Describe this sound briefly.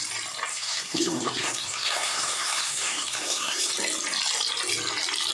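Pabda fish frying in hot mustard oil in a nonstick wok, a steady sizzle throughout. A few short knocks and scrapes of a wooden spatula come through as the fish are turned.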